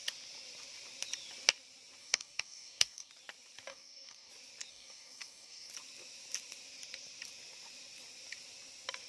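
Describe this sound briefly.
Insects chirring steadily in a tropical rainforest.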